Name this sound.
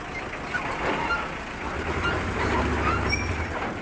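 traffic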